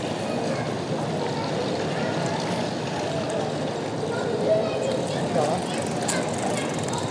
Mechelen, Belgique - Cobblestones street
A very old street of Mechelen, made with cobblestones. People discussing, bicycles driving fast on the cobblestone : the special pleasant sound of an every day Flemish street. At the end, a student with a suitcase, rolling on the cobblestones.